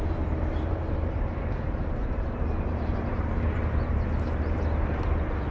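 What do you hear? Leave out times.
Outdoor background noise: a steady low rumble.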